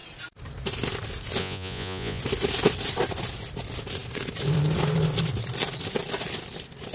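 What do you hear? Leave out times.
Plastic wrapping and a cardboard box being handled and opened: rustling and crinkling with scattered knocks and clicks.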